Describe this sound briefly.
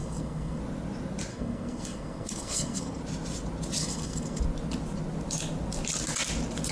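Plastic-foil booster pack wrapper being torn open and crinkled by hand.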